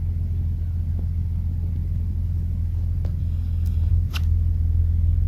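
A steady low rumble with a few faint clicks, the clearest about four seconds in.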